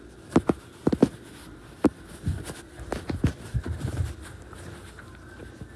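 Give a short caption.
Irregular knocks, taps and rustles of a phone being handled and carried by someone walking, with footsteps.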